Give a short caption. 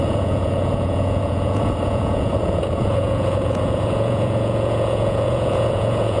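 A 2012 Harley-Davidson Fat Boy Lo's V-twin engine running steadily while cruising, heard up close from a mount on the bike itself.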